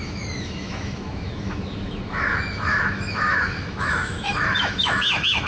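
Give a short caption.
Jungle babblers chattering.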